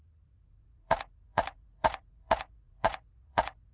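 Cleaver chopping down onto a wooden cutting board: six sharp chops about half a second apart, starting about a second in.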